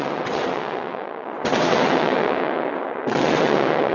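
Bursts of automatic gunfire echoing through a large indoor hall, a dense continuous rattle with fresh loud bursts breaking in about half a second, one and a half seconds and three and a quarter seconds in.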